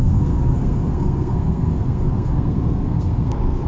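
Steady low rumble of a moving vehicle heard from inside, with one faint click about three and a half seconds in.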